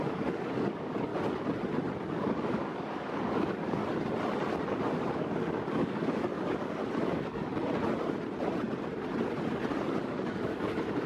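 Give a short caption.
Storm wind blowing hard across the microphone in a steady, unbroken rush, with rough, wind-whipped water beneath it.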